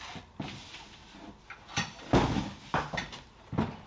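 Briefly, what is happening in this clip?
Metal engine parts and hand tools knocking and clattering on a wooden workbench during an aircraft engine teardown, with a scattering of separate knocks.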